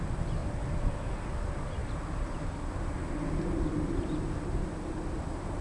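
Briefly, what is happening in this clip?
Distant airliner's engines humming steadily.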